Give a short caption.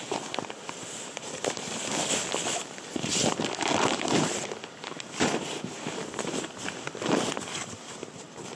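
Nylon bivy bag and sleeping bag rustling and crinkling in irregular bursts as they are handled and laid out.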